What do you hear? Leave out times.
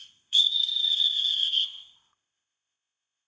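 Tepus lurik babbler calling.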